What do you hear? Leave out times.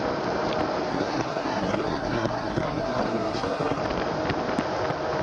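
Passenger boat's engine running steadily with a constant hum, under an even rush of wind and water as the boat moves.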